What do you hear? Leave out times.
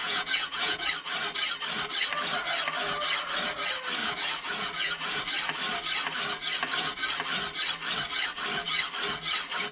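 A hand file rasping back and forth on a cow-horn workpiece held in a vise, in quick, steady strokes.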